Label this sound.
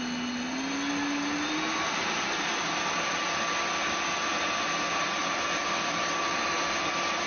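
electric supercharger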